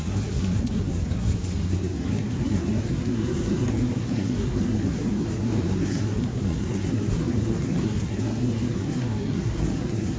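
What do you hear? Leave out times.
Cabin noise of a Boeing 737 Next Generation rolling out on the runway after touchdown, spoilers raised: a loud, steady low rumble from the engines and the wheels on the wet runway.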